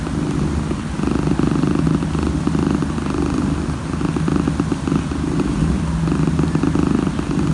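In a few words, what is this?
cat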